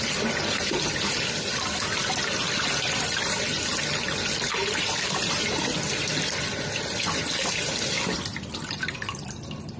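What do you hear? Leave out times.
Tap water running into a steel bowl in a sink while a whole raw chicken is rinsed in it, with splashing as the bird is turned and lifted.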